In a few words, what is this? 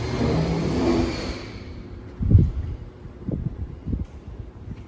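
car engine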